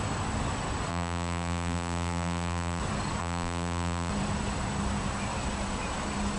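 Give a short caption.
Outdoor rural ambience.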